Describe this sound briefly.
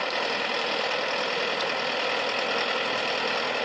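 Zetor 9641 tractor's four-cylinder diesel engine running steadily under load, pulling a four-furrow plough through the soil.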